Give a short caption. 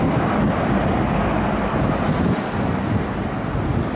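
Twin Williams FJ44 turbofan engines of a Cessna Citation CJ2+ business jet at takeoff power as it lifts off and climbs away, a steady rush of jet noise with wind buffeting the microphone.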